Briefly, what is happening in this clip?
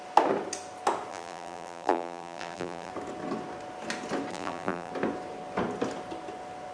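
A plastic headlight assembly and its wiring harness being handled and worked into the car's front-end opening: scattered clicks and knocks of plastic.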